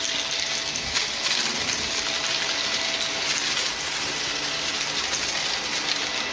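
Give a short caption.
Upright vacuum cleaner running steadily over carpet, its motor hum under a rushing airflow hiss.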